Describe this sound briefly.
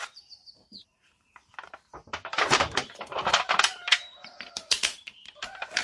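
Thin aluminium drink can being cut open with scissors: irregular snips, clicks and crinkles of the thin metal.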